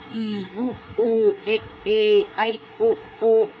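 Speech only: a voice reciting Tamil vowel sounds one at a time, each syllable held briefly on a nearly level pitch, with short pauses between them.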